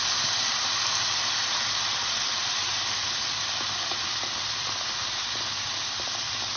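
Hot frying pan of onions and stock sizzling with a steady hiss that slowly fades, as brown ale is poured in and foams.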